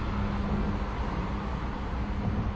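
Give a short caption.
Steady outdoor rumble of road traffic.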